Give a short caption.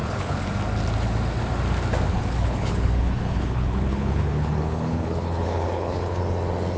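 Road traffic: motor vehicle engines running and passing, their pitch rising and falling.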